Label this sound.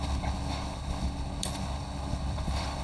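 wood fire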